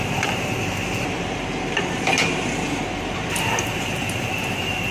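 Chicken-and-potato kababs sizzling in hot oil in a pan, with a few sharp clicks of a metal spatula against the pan, the loudest about two and a half seconds in.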